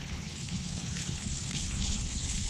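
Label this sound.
rain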